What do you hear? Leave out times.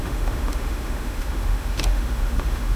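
Autofocus motor of a Fujifilm GF55mm f/1.7 lens driving focus back and forth in short ticking, whirring spurts, picked up close by a camera-mounted microphone, mixed with clicks of the camera's controls as the focus point is moved. The lens is audible but quieter than most GFX lenses.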